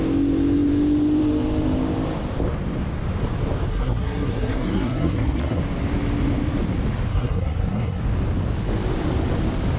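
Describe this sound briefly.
Aprilia RX enduro motorcycle being ridden, heavily buffeted by wind on a helmet-mounted microphone, with the engine note coming through in short rising stretches as it pulls away.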